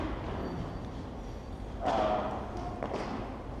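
A thump that rings out in a large, echoing gym hall, followed about two seconds later by a brief voice sound and a single light tap.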